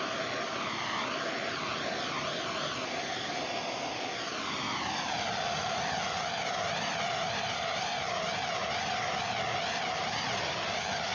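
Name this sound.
propane torch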